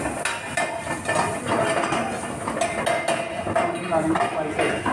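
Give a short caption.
Steel ladle scraping and clinking against a steel frying pan, stirring chopped onions and tomatoes as they cook in oil, with many quick clinks throughout.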